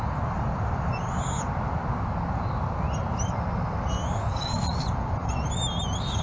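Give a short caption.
Birds chirping.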